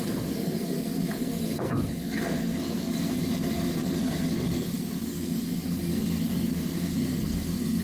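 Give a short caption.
GWR Grange-class 4-6-0 steam locomotive moving slowly with a steady hiss and rumble.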